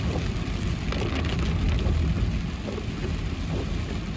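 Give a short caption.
A car driving in heavy rain: rain hitting the car over a steady low rumble of engine and road noise.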